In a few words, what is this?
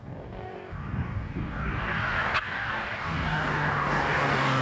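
rally car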